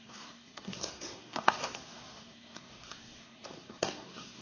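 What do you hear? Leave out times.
A cardboard box being opened by hand: flaps scraping and tapping, with paper and plastic wrapping rustling and crinkling in irregular handling sounds.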